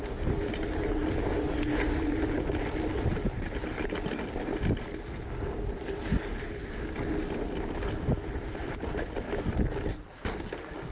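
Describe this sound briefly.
Wind buffeting the microphone during a ride, a loud steady rumble with scattered knocks and clatters from the moving rig.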